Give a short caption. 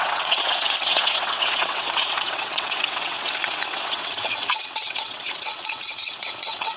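Eggs frying in a hot skillet on a camping stove.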